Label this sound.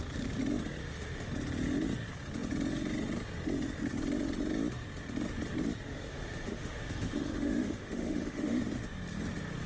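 dirt bike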